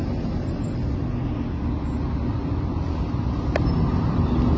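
Steady low rumble of background noise, with one faint click nearly four seconds in.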